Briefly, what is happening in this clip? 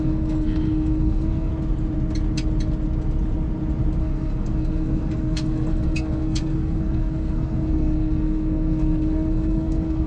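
Snowcat's engine and drive running steadily as it travels, heard from inside the cab: a low drone with a steady whine over it, and a few sharp ticks here and there.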